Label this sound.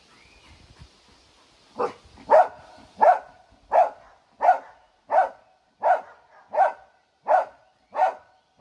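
dog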